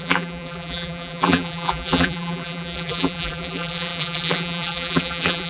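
Tortoise shells knocking together in a string of sharp, irregular clacks, the loudest about a second in, as one tortoise butts into the other from behind.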